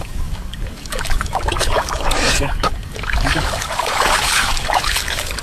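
Hands sloshing and splashing through shallow muddy water and mud, groping for fish, in many irregular short splashes.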